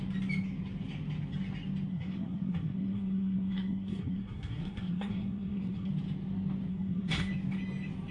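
Steady low hum and rumble inside the door vestibule of a stationary Tejas Rajdhani passenger coach. About seven seconds in there is a sharp click, followed by a rapid high beeping.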